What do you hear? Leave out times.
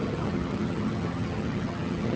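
New York City subway train creeping slowly toward the platform, its steady electric hum and rolling noise growing gradually louder as it nears.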